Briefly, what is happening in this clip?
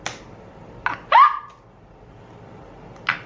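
A young woman laughing and squealing excitedly, with gasps, short squeaks and a few sharp clicks or knocks in between.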